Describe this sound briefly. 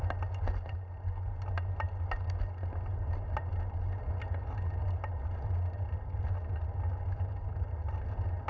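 Riding noise picked up by a handlebar-mounted GoPro Hero 4 on a moving bicycle: heavy, steady wind rumble on the microphone with tyre noise on a concrete path, and scattered short clicks and rattles as the bike goes over bumps and joints.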